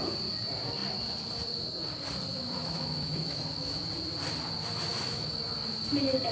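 Crickets chirring steadily at night in a single high, unbroken tone, over a low background murmur.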